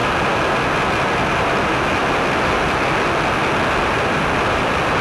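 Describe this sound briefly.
Paramotor engine and propeller running steadily in flight, very loud and close, with no change in pitch or level.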